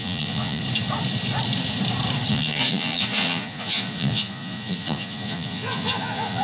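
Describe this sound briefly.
A television drama's soundtrack picked up off the screen by a phone's microphone.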